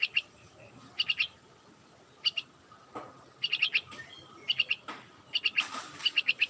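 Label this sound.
myna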